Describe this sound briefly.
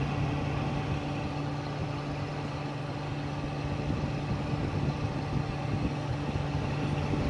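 Car radiator cooling fan's electric motor, run straight off a 12-volt battery, spinning up and humming steadily with a rush of air.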